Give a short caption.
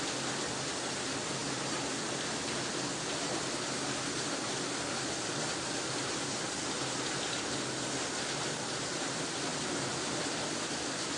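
Floodwater rushing down a street as a torrent, mixed with heavy rain.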